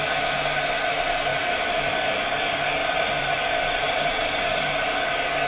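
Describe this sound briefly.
Handheld craft heat tool blowing steadily, a constant rush of air with a steady hum under it, drying spray adhesive and glitter on a cardstock heart.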